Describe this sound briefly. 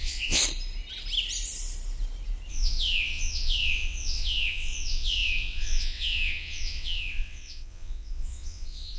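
Small birds chirping and twittering throughout.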